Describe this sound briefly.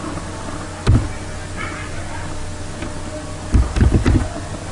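Scattered clicks of a computer keyboard and mouse.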